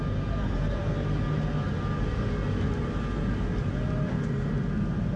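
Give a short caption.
Steady low rumble and hum from a vintage Sóller electric tram close by, with a thin steady whine above it.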